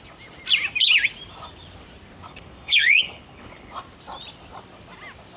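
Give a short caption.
Small songbirds chirping.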